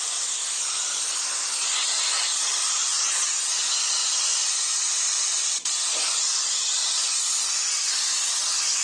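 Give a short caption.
Compressed-air blow gun hissing steadily as it blows debris out of a motorcycle cylinder block, at moderate pressure.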